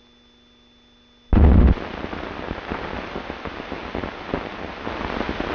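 A sudden loud low thump about a second in, then a steady hiss with faint scattered crackle from an old field tape recording's soundtrack.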